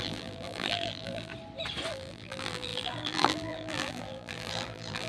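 Low, repeated cooing of a dove in the background, with scattered crackles and rustles and one sharper knock a little past halfway.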